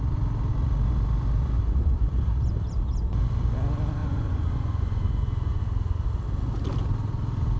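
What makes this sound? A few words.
motorcycle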